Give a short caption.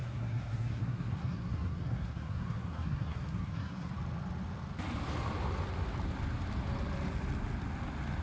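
LEGO 9V train running along plastic track, its motor and wheels making a steady low rumble, heard from a camera riding on the train.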